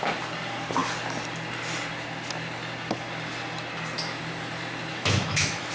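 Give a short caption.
Steady low electrical hum from the running 1930 Clavilux light organ.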